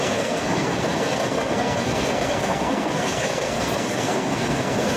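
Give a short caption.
Freight train cars rolling past on the nearest track, a loud steady rumble of steel wheels on rail with repeated clacking over the rail joints.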